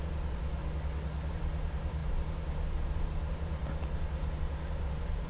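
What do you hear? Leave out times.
A steady low hum.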